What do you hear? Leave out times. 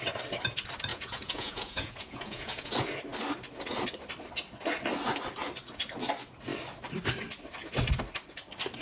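Close-miked eating: wet chewing, smacking and slurping, as a stream of quick irregular crunches and smacks.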